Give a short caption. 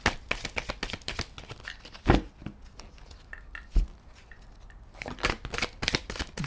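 Tarot cards being shuffled by hand, a rapid run of soft clicks and riffling.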